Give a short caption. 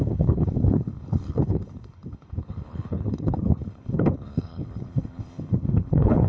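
Yamaha PW50 mini dirt bike's small 49cc two-stroke engine, revving up and down with the throttle as it rides.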